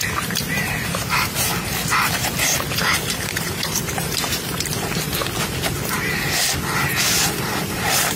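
Close-up chewing and lip-smacking while eating cooked frog by hand: short, irregular wet smacks and clicks throughout.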